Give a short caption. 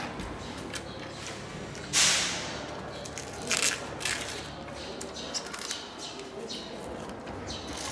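Giant panda biting and chewing a bamboo shoot, with crisp cracking crunches.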